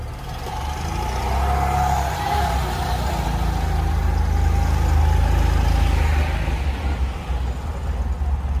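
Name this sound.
car engine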